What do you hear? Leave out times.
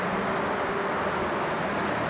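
Steady road and wind noise of a moving car, with its engine running low underneath.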